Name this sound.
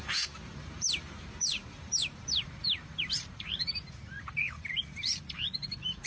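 songbird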